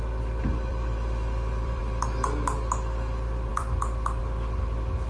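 Two quick runs of light clinks, four and then three, over a steady low hum, with a short louder sound just before the end.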